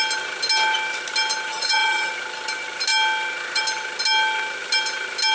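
Classic level-crossing warning bell ringing steadily while the crossing is closed for an approaching train: a bright struck ring a little under twice a second, louder and softer strikes alternating, each ringing on briefly.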